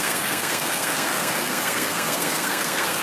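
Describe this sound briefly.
Steady rain falling: an even, unbroken hiss with scattered sharper drop ticks.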